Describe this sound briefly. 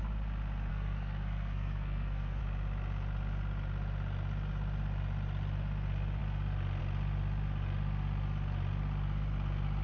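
Tractor's diesel engine running steadily with a low drone while pulling a laser land leveler across the field.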